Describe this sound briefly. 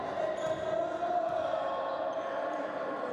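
Handball bouncing on a sports-hall floor during play, with players calling out, all echoing in a large hall.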